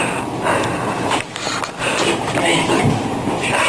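Breathy laughter and snatches of indistinct voices, with a few short knocks.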